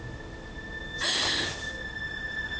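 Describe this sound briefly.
A person's breathing.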